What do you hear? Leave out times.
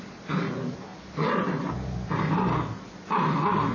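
Puppy growling in play while tugging a toy with an older dog.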